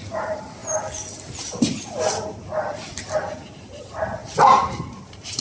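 An Australian Shepherd barking in a run of short, high-pitched barks, about two a second, the loudest about four and a half seconds in.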